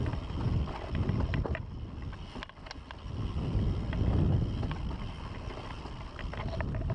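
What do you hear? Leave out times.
Wind rushing and buffeting over the microphone as a mountain bike rolls along a dirt singletrack, with tyre rumble and scattered sharp clicks and rattles from the bike over bumps.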